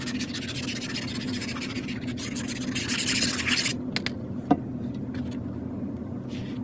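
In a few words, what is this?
glue bottle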